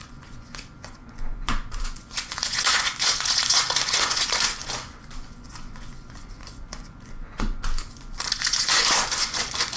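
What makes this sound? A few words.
card pack wrapper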